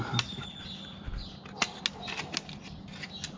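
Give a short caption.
Scattered light clicks and taps of hands handling a thin aluminium part and small aircraft rivets, the rivets being pushed through and pulled out of its holes.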